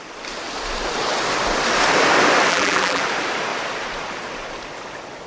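A steady rushing noise like wind that swells to its loudest about two seconds in, then slowly fades.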